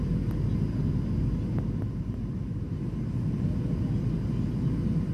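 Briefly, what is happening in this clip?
Cabin noise of a Boeing 737 heard from inside: a steady low rumble of engines and airflow with a faint steady whine above it.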